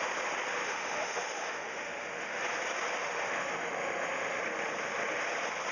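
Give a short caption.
Homemade tractor's Toyota diesel engine running steadily.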